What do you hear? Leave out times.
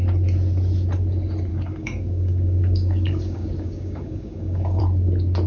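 A person drinking from an aluminium drink can: quiet swallowing with small clicks of mouth and can, over a low hum that swells and fades in stretches.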